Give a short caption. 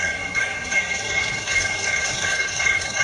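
Level crossing warning bell ringing in evenly repeated strokes over the low rumble of a slowly approaching train.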